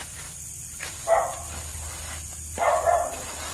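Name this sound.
dog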